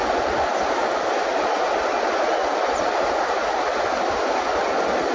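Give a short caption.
Steady rushing of a river running over a shallow, rocky riffle.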